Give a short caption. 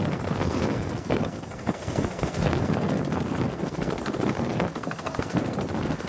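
Bell 206 helicopter running close by with its two-blade main rotor and turbine at high power, a steady rapid blade chop as it gets ready to lift off.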